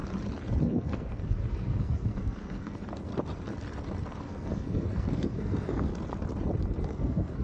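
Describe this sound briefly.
Electric unicycle riding fast on a dirt trail: heavy wind rumble on the microphone, with the tyre running over dirt and loose stones in scattered sharp clicks.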